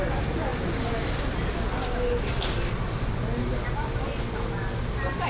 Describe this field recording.
Walking through the Traditional Taiwanese Markets, Traffic sound, vendors peddling, Binaural recordings, Sony PCM D100+ Soundman OKM II